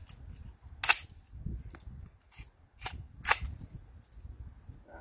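Custom-built AR-15-style rifle fired in semi-automatic: three shots, one about a second in, then two about half a second apart around three seconds in.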